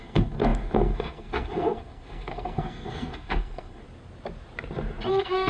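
Laptop chassis being handled and moved on a wooden table: a run of sharp plastic knocks and clunks in the first two seconds, then smaller taps. Near the end comes a short steady pitched tone.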